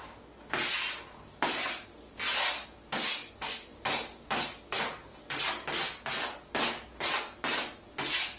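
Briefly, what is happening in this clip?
A knife blade scraping chopped onion off a cutting board into a frying pan.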